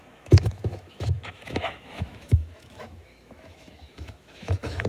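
Irregular dull thumps and knocks on a hard surface. They come in clusters through the first three seconds and again near the end.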